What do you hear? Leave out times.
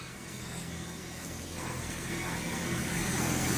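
A motor vehicle passing on the road.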